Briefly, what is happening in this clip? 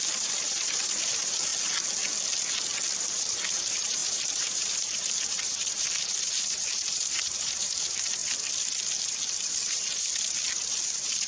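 Steady rain: an even, high hiss of many small drops falling, unchanging throughout.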